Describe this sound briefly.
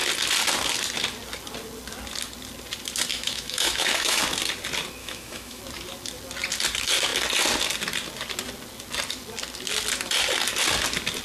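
Foil trading-card packs being torn open and crinkled one after another.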